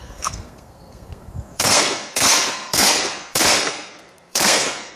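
Five handgun shots fired in quick succession at steel targets, about half a second apart with a slightly longer gap before the last. Each shot is a sharp crack that trails off in a short echo.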